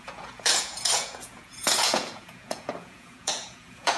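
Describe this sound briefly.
Irregular clinks and knocks of hollow metal tubes and fittings of a bed-rail frame being handled and fitted together, some in quick clusters, with rustling of its mesh fabric cover.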